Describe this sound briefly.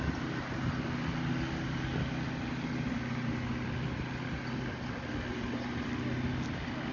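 Seaplane engine and propeller running with a steady, even low hum.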